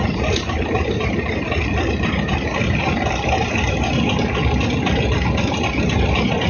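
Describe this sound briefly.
Steady low outdoor background rumble with no clear pitch.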